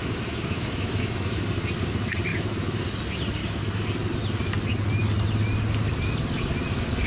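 Birds chirping and calling in short repeated notes over a steady low hum, with a single sharp click about two seconds in.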